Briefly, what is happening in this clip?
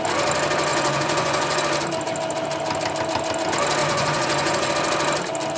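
Singer Confidence sewing machine stitching steadily through layered fabric scraps.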